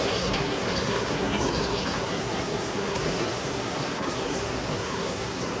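Steady outdoor background with faint insect buzzing and a few short, high chirps scattered through. There is one brief louder click just after the start.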